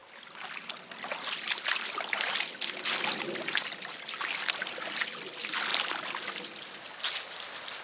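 Footsteps through dry grass and leaf litter: a dense run of crackling, rustling steps that starts about half a second in, after a near-quiet opening.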